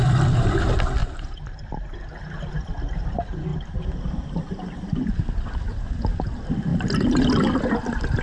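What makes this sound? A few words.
diver bubbles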